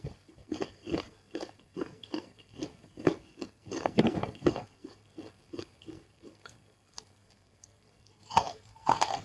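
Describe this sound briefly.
Close-miked eating: repeated crisp crunches and chewing as a crumb-coated dessert is bitten and chewed.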